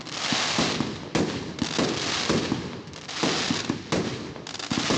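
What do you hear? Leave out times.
Ruggieri professional fireworks display.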